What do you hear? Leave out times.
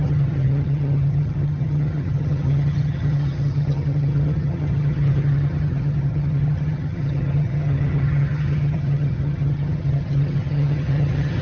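Car driving in town traffic.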